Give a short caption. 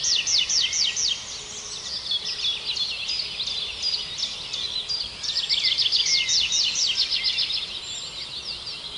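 Small songbirds singing.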